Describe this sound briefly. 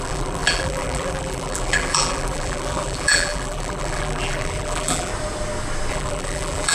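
A steel spoon clinks and scrapes against a glass dish while spreading thick apricot pudding.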